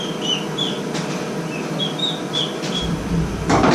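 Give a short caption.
Kitchen handling sounds at a counter.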